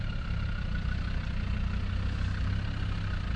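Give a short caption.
Off-road 4x4 engine running steadily at low revs, a low, even engine sound while the vehicle crawls slowly over a muddy track.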